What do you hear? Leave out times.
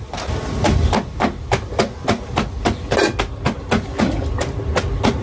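Cabbage being chopped by striking it with the rim of a steel tumbler in a woven basket.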